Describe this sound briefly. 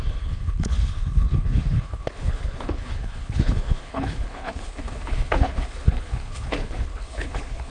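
Ibis Mojo HDR 650 mountain bike descending a dirt singletrack: a constant low rumble of wind and trail noise on a chest-mounted camera, broken by frequent rattles and knocks from the bike over roots and ruts.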